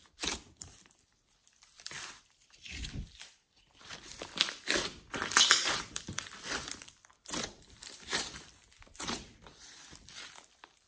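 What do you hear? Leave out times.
Hands squeezing, poking and stretching a large lump of foamy slime, making irregular squishes and crackles.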